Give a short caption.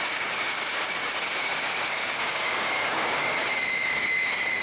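Homemade turbojet built from a large HX80 turbocharger, running flat out on a test stand with its afterburner lit: a loud steady roar with a high turbine whine.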